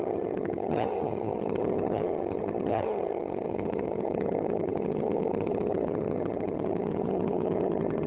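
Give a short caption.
Ported Stihl chainsaw cutting firewood rounds at full throttle, its pitch wavering under load in the cut.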